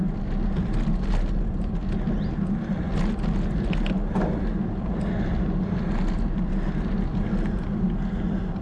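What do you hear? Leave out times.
Steady wind and road rumble on a camera riding along on a bicycle climbing a road.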